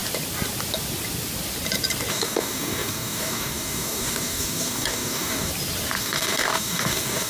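A pademelon eating from an open tin of baked beans: faint, scattered clicks and scrapes of its mouth working at the tin, with a brief cluster of louder clicks about six and a half seconds in.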